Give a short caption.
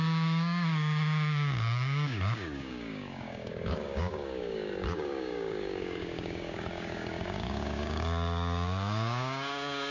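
Husqvarna two-stroke chainsaw at full throttle cutting into a large log, its pitch dipping several times as the chain bogs in the wood.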